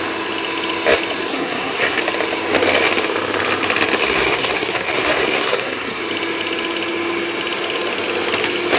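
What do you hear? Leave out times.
Kenwood electric hand mixer running steadily, its twin beaters whisking egg whites in a plastic bowl, with scattered clicks of the beaters knocking against the bowl. The motor's hum holds one tone that creeps slightly higher over the run.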